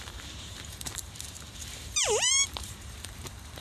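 A dog gives one short whine about two seconds in, its pitch dipping and then rising again. Faint crunching footsteps on dry ground are heard around it.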